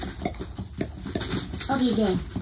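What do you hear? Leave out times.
Light knocks, clicks and rustling from things being handled in a pet cage while it is cleaned.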